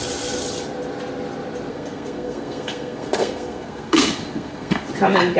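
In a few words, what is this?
kitchen tap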